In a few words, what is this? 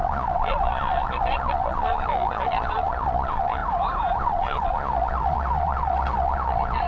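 siren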